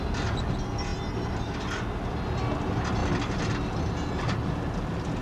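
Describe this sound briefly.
Truck running along a rough dirt road, heard from inside the cab: a steady engine and road rumble with irregular rattles and knocks from the bodywork.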